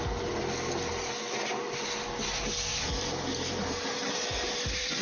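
Frozen, brittle sound-deadening mat being scraped and chipped off a car's steel floor pan with a hand scraper. The scraping is rough and continuous, with a few dull knocks. The mat's glue has been chilled with dry ice and rubbing alcohol so that it lets go of the floor.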